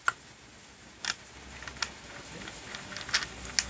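Scattered small clicks and taps as an abrasive grinding disc is seated on a Bosch 100 mm angle grinder's spindle and the metal flange nut is fitted over it by hand, two sharp clicks coming close together at the start.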